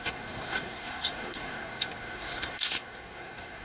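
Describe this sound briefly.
Snap-off craft knife trimming flash from a small cast resin part: faint, irregular sharp clicks and short scrapes of the blade on hard resin.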